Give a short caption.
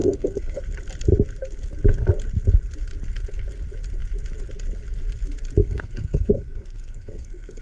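Water heard through an underwater camera: scattered clicks and knocks over a faint hum.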